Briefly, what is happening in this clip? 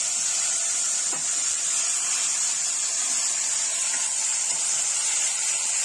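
Diced potatoes frying in hot oil in a kadhai.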